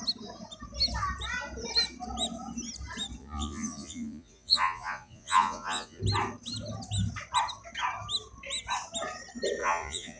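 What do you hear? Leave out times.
Budgerigar chicks cheeping faintly: a busy run of short, high chirps.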